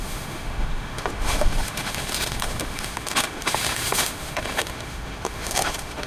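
Hands setting food and a clear plastic food tray down in grass: rustling and light handling noises, with two sharp clicks about two and a half and four and a half seconds in. A low wind rumble on the microphone runs underneath.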